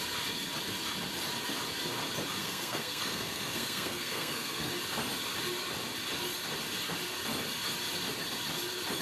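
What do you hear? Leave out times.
Industrial saddle tank steam locomotive running, heard from on board: a steady hiss of steam over a fast patter of exhaust beats and wheel clatter on the rails.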